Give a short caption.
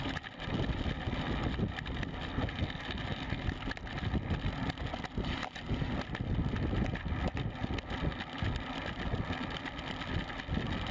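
Wind buffeting the microphone of a bicycle-mounted camera at racing speed, about 21 to 26 mph: a loud, steady rush with constant gusting in the low end.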